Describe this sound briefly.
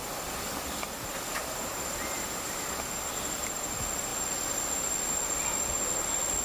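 A steady, high-pitched insect call, as of a cricket or cicada, over a rushing background noise that slowly grows louder.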